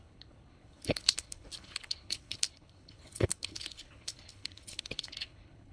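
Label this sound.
handling noise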